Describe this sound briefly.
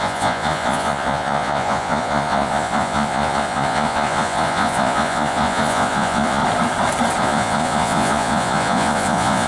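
Steam locomotive hauling a train.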